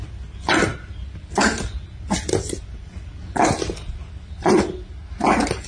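Boston Terrier puppy barking, about nine short barks roughly one a second.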